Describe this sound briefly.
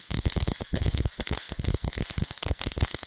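Svea 'Crackling Snowball' ground fountain firework burning: dense, rapid crackling over a steady hiss from the spark jet.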